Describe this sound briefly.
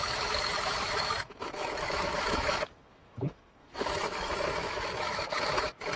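Hacksaw cutting through a protruding M8 stainless steel bolt: quiet, even back-and-forth sawing strokes of the blade on metal, broken by several short pauses.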